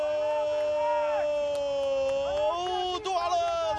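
A football commentator's long drawn-out goal cry, "Gooool!", held on one steady pitch for the first two and a half seconds or so, then breaking into shorter shouted syllables.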